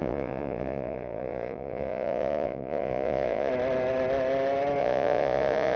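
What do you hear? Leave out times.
Small two-stroke direct-drive kart engine at full throttle, heard onboard, its pitch rising steadily as the kart gathers speed.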